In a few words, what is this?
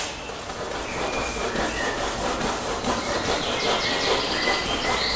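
paintbrush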